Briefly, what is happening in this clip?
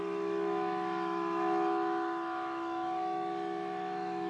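Federal Signal Thunderbolt 1003 rotating-horn siren sounding a steady full-alert tone. It swells and fades in loudness as the horn turns, and its pitch wavers slightly, which the uploader puts down to the unit being sick.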